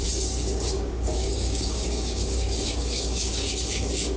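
Paintbrush brushing blue paint onto paper in short, irregular scratchy strokes, about two a second. The sound is faint, over a low steady hum.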